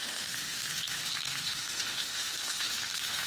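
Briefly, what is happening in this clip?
Pork rib pieces sizzling in a small square frying pan: a steady hiss with scattered crackles and pops.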